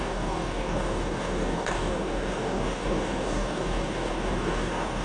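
Steady background hum of the room, with one short clink about two seconds in: a metal spoon touching crockery as sauce is spooned onto the plate.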